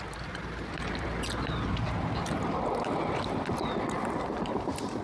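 A person slurping and chewing a mouthful of spicy instant noodles, with scattered wet mouth clicks and smacks.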